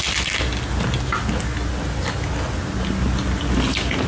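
Two people biting into a giant strawberry Caplico cone snack with a hard, dry topping: a burst of crunching in the first half second, then quiet chewing with a few small crunches.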